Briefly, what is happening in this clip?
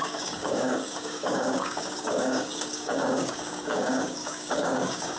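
Electrolux Turbo Limpeza 8 kg top-loading washing machine agitating a full tub of water and rugs on its normal, non-turbo setting.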